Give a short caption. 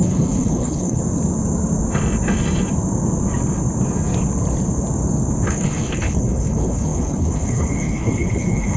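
Steady high-pitched insect chorus, like crickets, over a steady low hum and rumble.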